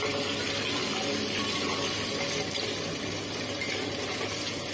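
Potatoes and onions sizzling in hot oil in an aluminium pressure cooker while a metal spoon stirs them, scraping and clicking now and then against the pot.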